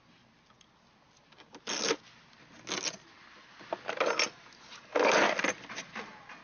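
Small metal tools and parts clinking and jangling in four short bursts about a second apart, with a few light clicks between them.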